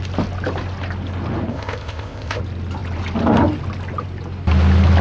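Pickup truck engine idling at a boat ramp as an aluminium jon boat floats off its trailer, with water trickling and lapping and small knocks of the hull, one louder knock about halfway through. Near the end the engine gets suddenly louder and water rushes as the truck pulls the trailer out.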